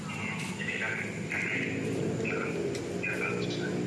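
Indistinct voices talking in the background, with no clear words, over a steady low room hum.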